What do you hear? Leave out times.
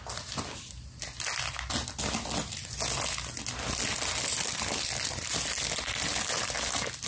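Thin plastic packaging bag crinkling and tearing as a bicycle headset cup is unwrapped by hand.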